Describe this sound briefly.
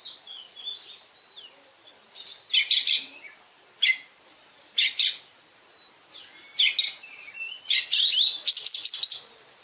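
Oriental magpie-robin (kacer) singing.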